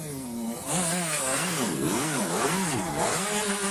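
Dirt bike engine running at a fast idle, then from about a second in revved up and down repeatedly, about two blips of the throttle a second.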